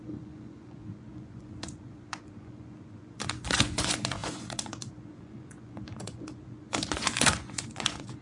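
Plastic blister packaging crinkling and rustling as it is handled, in two bursts, the first about three seconds in and the second about six and a half seconds in, after two light clicks.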